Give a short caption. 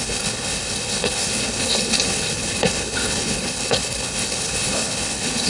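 Young chickens pecking and bumping at the camera.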